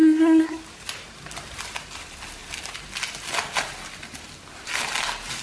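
A voice holds a sung 'dun' for about the first second. Then a cling-film-wrapped bamboo sushi mat rustles and clicks softly as it is rolled over and pressed around a roll. A louder crinkly rustle comes about five seconds in.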